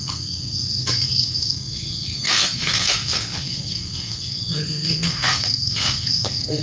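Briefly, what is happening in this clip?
A hand tool chops and scrapes into soil and dry leaves in irregular strikes.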